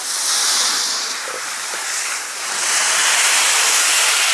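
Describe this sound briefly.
Skis hissing and scraping over packed snow through a series of turns.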